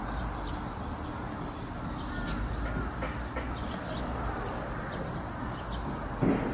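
Wild birds calling faintly outdoors: scattered short chirps, with quick high pairs and triplets about a second in and again around four and a half seconds. A brief, slightly louder sound comes about six and a half seconds in.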